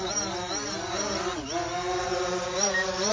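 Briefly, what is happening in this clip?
DJI Phantom 4 Pro quadcopter's propellers buzzing in flight, the whine of the blades rising and falling in pitch as the throttle changes.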